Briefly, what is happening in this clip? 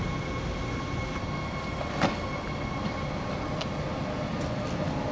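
Steady rumble of a passing train.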